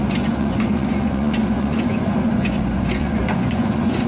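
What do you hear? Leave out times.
JCB 3DX backhoe loader's diesel engine running steadily under hydraulic work as the backhoe arm dumps soil and swings back into the trench.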